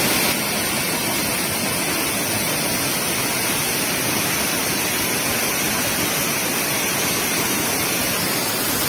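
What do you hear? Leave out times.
Tall waterfall plunging down a rock face, heard close to its foot as a steady rushing noise.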